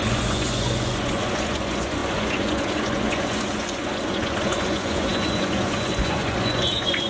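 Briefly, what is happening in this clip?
Chicken pakodi deep-frying in a kadai of hot oil: a steady bubbling sizzle full of small crackles.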